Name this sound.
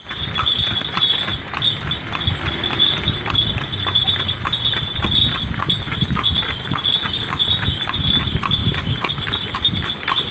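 horse hooves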